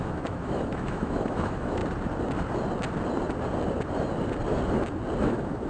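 Horse galloping cross-country on a dirt woodland track, heard from a camera carried by the rider: a constant rush of noise with irregular hoofbeat thuds.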